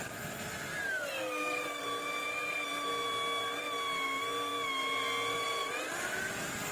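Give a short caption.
Homemade drill press boring holes in plywood: its motor whines steadily, the pitch dipping and recovering as the bit bites, between rustles and knocks of wood shavings being brushed away.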